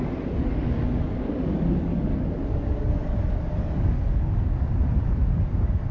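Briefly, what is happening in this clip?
A car driving on town streets: steady road and engine noise.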